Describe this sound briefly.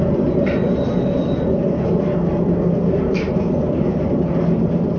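Old mill's machinery running with a steady, even rumble.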